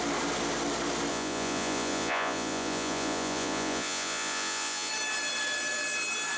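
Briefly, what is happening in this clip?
Hitachi CB75F resaw band saw with a 3-inch, 1-tooth-per-inch blade ripping rough white oak freehand in two long cuts, each a steady whine over a rasping hiss.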